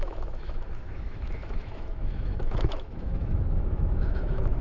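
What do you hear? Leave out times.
Jackrabbit XG micro e-bike ridden fast along a dirt singletrack: a steady low rumble of wind on the microphone and tyres rolling on dirt, with sharp knocks and rattles as the small bike jolts over bumps.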